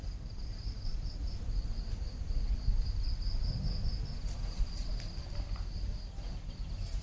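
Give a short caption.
Insects chirring in a continuous, slightly pulsing high chorus over a low steady rumble.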